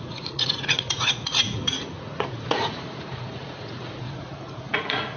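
A spoon scraping and clinking against a small ceramic bowl as chili sauce is scraped into a wok. Under it, and then on its own, the steady hiss of tamarind sauce heating on high heat.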